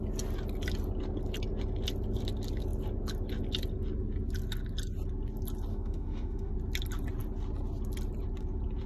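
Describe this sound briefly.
Close-up biting and chewing of a big ball of crunchy clay, with dense sharp crunches throughout.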